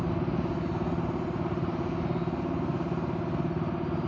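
An engine running steadily at idle, an even low drone that does not change.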